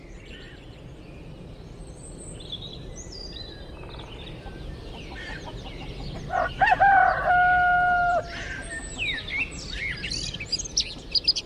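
A rooster crows once, about six and a half seconds in, one long held call that is the loudest sound here. Around it, birds chirp in short rising and falling notes that come thick and fast near the end.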